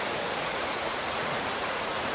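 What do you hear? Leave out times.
Steady rushing of fast-flowing water from the swollen, rain-fed reservoir: an even hiss with no separate events.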